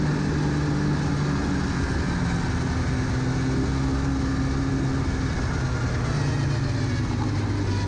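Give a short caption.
Snowmobile engine running steadily at trail-cruising speed.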